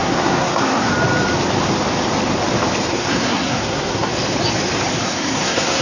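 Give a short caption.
Pickup truck towing a trailer driving away down a gravel road: a steady rushing noise of tyres on gravel that fades slightly.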